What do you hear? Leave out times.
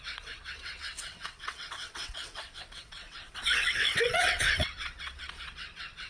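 High-pitched laughter in rapid, even pulses that slowly fade.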